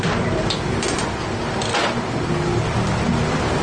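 Sharp metal clicks and clinks from hand tools and loosened head bolts being worked out of a Yamaha NMAX engine's cylinder head, a handful in the first two seconds, over a steady background hum.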